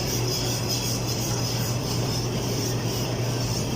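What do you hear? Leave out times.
Steady low hum with a broad rushing hiss from a commercial kitchen's extraction hood and lit gas range running, without distinct clatter from the stirring.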